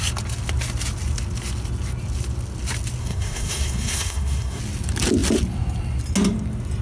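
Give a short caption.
Plastic packing wrap crinkling and tearing as it is pulled off a wire oven rack.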